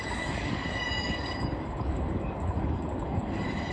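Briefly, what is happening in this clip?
Equipment train's steel wheels squealing on a curve in several steady high tones over a low rumble of the cars rolling.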